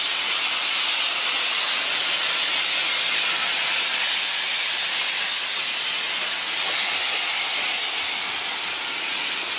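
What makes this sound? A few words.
steam locomotive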